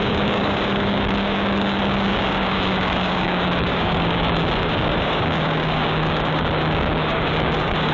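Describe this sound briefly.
Yamaha R6 inline-four sport bike riding at speed, with loud wind rushing over the microphone covering most of the sound.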